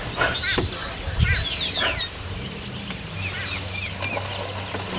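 Birds calling in short chirping notes through the first couple of seconds, fainter later, over a low steady hum that comes in about two seconds in.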